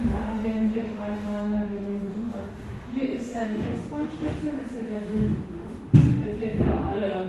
Infopoint, Tempelhofer Feld, Berlin - inside booth, talking
info stand, interesting mobile architecture made of wood and glass.
woman talks to a group of people about future and development of the Tempelhof area.